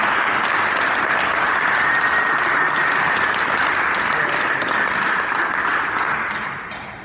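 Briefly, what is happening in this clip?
Audience applauding at the close of a speech.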